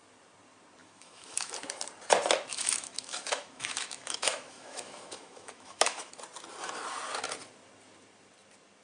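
Small plastic parts bags crinkling and rustling as they are picked up and handled, with a few sharp clicks among them, starting about a second in and stopping about seven and a half seconds in.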